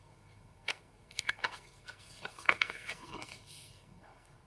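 Pages of a thick cardboard board book being turned by hand: a scatter of faint clicks and light rustles over about three seconds.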